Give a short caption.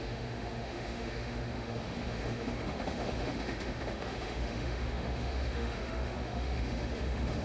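Freight cars of a BNSF train rolling past close by: a steady rumble of steel wheels on the rails, with faint high wheel squeal.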